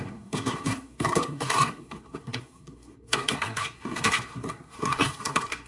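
Rapid mechanical rattling from a small machine, in two long stretches with a short break about halfway through.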